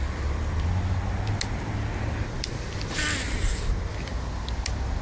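A baitcasting rod and reel being handled: three sharp clicks, with a short hiss about halfway through, over a low steady rumble.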